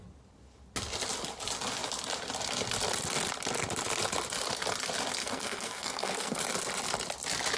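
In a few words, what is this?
plastic packaging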